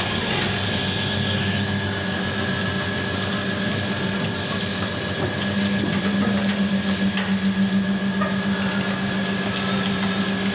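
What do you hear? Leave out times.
Sciaky resistance seam welder running along a stainless steel sink rim.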